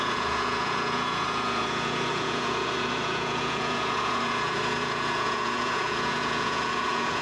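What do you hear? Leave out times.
CNC milling machine spindle running steadily as an end mill cuts an aluminium part, with a high whine that starts and stops several times as the machine moves.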